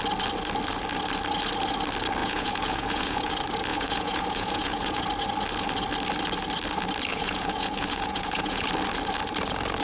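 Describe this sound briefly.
Bicycle rolling along a gravel road: steady crunching of tyres on loose gravel with dense rattling and crackle, over a constant mechanical hum.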